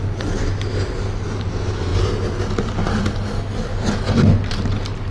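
Box cutter drawn along the packing tape and plastic wrap of a cardboard parcel, a faint scraping and rustling, with one sharp tap about three-quarters of the way through.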